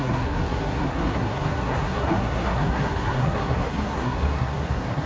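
Steady running noise of an express passenger train at speed, heard at the open side of the coach: wheels rumbling on the rails and wind, with a goods train of open freight wagons running alongside on the adjacent track.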